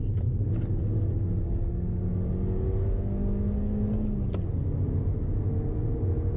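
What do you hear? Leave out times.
Mini Cooper R56 engine and de-catted exhaust heard from inside the cabin on the move: the revs climb, drop at each gear change and climb again, several times, over a steady road rumble.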